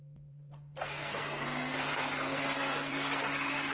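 Electric hand mixer switched on about a second in, its motor rising briefly in pitch and then running steadily as the beaters whip eggs, sugar, SP emulsifier and vanilla powder in a bowl. A low hum is heard before it starts.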